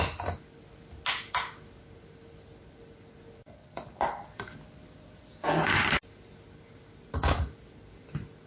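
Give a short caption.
Scattered clicks and knocks from a glass food-storage container with a plastic lid being opened and cubes of butter being put into a glass bowl on a kitchen scale.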